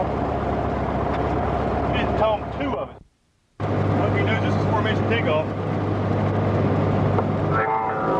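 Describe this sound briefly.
Piston engine and propeller of a single-engine light aircraft running in a steady drone as it taxis and rolls for takeoff.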